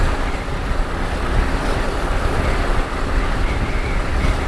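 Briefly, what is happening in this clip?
Motorcycle riding steadily at road speed: wind rushing over the microphone on top of a steady engine hum and road noise.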